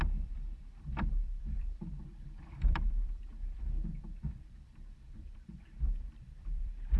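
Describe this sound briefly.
Choppy waves slapping against a small open boat's hull, with irregular low rumbling surges and scattered sharp knocks.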